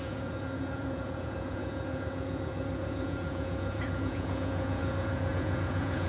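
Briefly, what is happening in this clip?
Approaching VIA Rail passenger train, its diesel locomotive running with a steady hum and low rumble that slowly grows louder as it nears.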